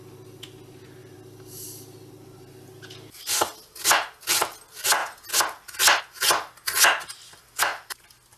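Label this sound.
knife chopping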